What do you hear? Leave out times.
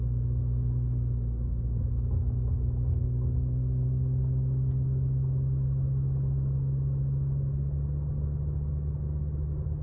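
Car engine and tyre noise heard from inside the cabin while driving at steady speed: a low, even engine drone over road rush.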